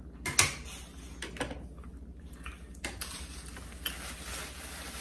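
Scattered light clicks and knocks of dishes and utensils being handled, the sharpest about half a second in.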